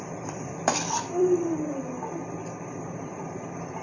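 Steel spoon stirring and scraping coconut pieces in a steel frying pan of ghee, with two sharp clinks of metal on metal, one right at the start and one about a second in, over a steady low hum.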